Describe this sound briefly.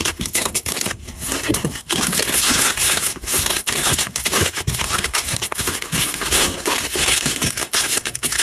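Plastic-wrapped tissue and wipe packs crinkling and rustling as they are handled and packed tightly one after another into a drawer.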